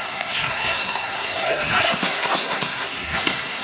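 Electric radio-controlled touring cars racing: a high-pitched motor whine rises as the cars accelerate, with a few scattered clicks in the second half.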